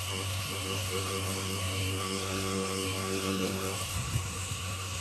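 Tattoo machine running with a steady hum while the needle works into silicone practice skin; its tone shifts slightly about four seconds in.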